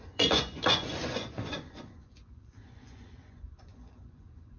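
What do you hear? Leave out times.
Workshop handling sounds on a wooden workbench: a steel rule, a square and a cardboard template being picked up, slid and set down, giving scattered knocks and clinks with rubbing between.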